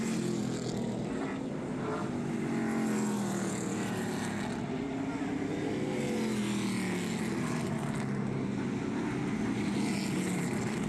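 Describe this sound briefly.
Pack of ARCA stock cars' V8 engines racing around a short oval.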